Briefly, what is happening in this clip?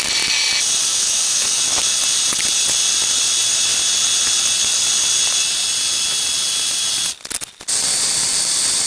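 Steady hiss of background noise.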